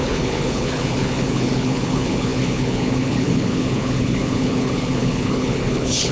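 2004 GMC Yukon's V8 engine idling with a steady, even hum. A brief high hiss comes near the end.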